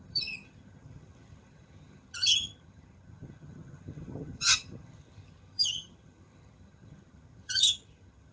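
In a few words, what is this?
lorikeet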